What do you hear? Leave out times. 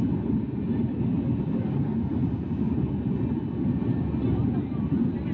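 Steady cabin noise of a jet airliner in flight: the low, even rumble and rush of engines and airflow, unchanging throughout.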